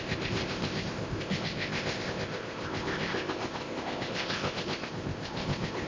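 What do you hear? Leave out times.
Freight cars of a Canadian National train rolling past close by, with a loud, steady clatter of steel wheels and repeated clacks as the wheels cross the CSX diamond crossing.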